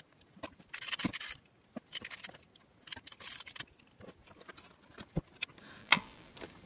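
Ratchet wrench clicking in short bursts as the shifter plate's bolts are backed out, followed by a few single sharp metal clicks, two louder ones near the end, as the loosened bolts and plate are handled.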